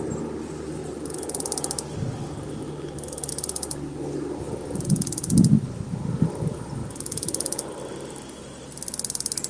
SMIP RANCH, D.R.A.P., San Mateo County, CA, USA - Clicks